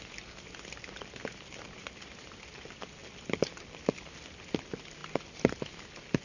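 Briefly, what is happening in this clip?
Steady rain hiss with irregular individual drops striking a surface, some of them loud and close.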